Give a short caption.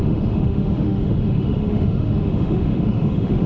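Cabin noise of a Boeing 777-300ER rolling out on the runway after landing, heard beside its GE90 engine.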